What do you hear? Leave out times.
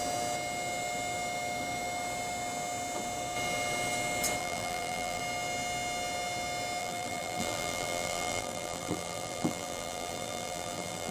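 Steady electrical hum with several high, even whine tones layered over it, from the onboard equipment of parked electric trains idling in a depot siding.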